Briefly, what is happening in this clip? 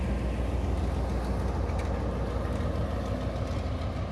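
GM (EMD) G22 diesel-electric locomotive's 12-cylinder two-stroke diesel engine running with a steady low throb.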